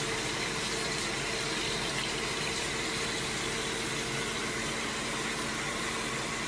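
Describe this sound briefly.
Steady rushing noise with a constant low hum underneath, from a bathroom sink tap running and an electric fan heater blowing.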